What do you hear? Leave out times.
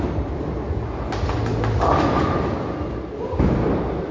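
Ten-pin bowling ball rolling down the lane with a low rumble.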